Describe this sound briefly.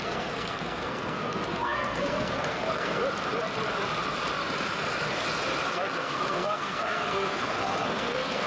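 Model train cars rolling steadily past on the layout track, a continuous rumble and clatter of wheels, over the chatter of a crowded exhibition hall.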